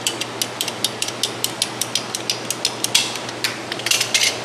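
Ratcheting PVC pipe cutter clicking as its handle is squeezed to drive the blade through a white PVC pipe, about six clicks a second. A quick cluster of louder clicks comes near the end.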